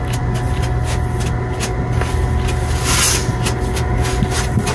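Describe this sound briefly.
Metal putty knife spreading and scraping joint compound over foam insulation board: faint, irregular scraping strokes over a low steady hum.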